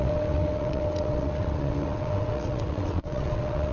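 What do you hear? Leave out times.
Inside a highway coach at cruising speed: steady low engine and road rumble with a constant hum.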